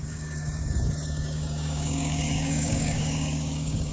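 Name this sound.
tractor engine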